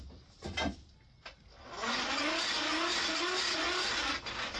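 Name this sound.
buffing wheel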